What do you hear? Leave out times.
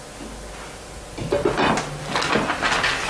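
Dishes and cutlery clinking.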